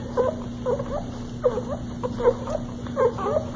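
A litter of young puppies squeaking as they nurse, short high squeaks coming two or three times a second.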